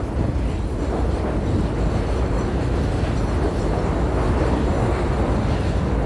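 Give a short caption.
A train passing close by.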